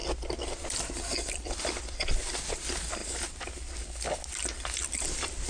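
Close-miked chewing of a mouthful of Burger King Whopper Jr., with soft crunches and wet clicks throughout. A louder thump comes about two seconds in, as the burger is set down on the table.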